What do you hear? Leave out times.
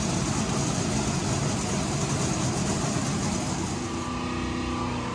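Carbureted 436-cubic-inch small-block Chevy V8 running loud and steady on an engine dyno just after its first start.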